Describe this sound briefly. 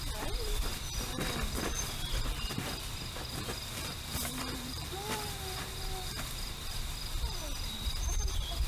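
Insects chirping in a steady, high, even trill, with scattered soft rustles and footfalls as a foal and a handler walk across a tarp strewn with plastic.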